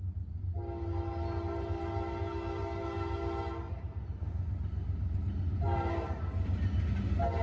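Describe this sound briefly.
A double-stack intermodal freight train passes close by, its cars and wheels rumbling and clicking over the rails.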